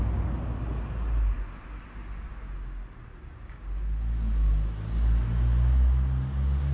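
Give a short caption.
A motor vehicle's engine running close by.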